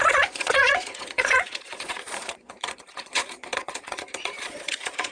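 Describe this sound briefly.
Quick light clicks and rattles of plastic parts being handled as a circuit board is fitted into a water purifier's plastic housing.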